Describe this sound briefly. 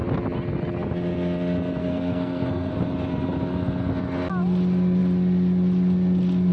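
Motorboat engine running steadily at speed, with wind and water rushing past.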